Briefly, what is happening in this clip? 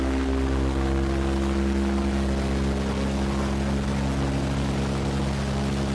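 Farmtrac 60 tractor's three-cylinder diesel engine running loud and steady at high revs under heavy load, its rear wheels digging into soft ploughed soil.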